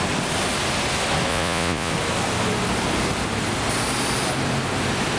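Steady, loud rushing noise of street traffic on a wet road, with tyres hissing on the wet surface and a low engine hum from passing buses and cars.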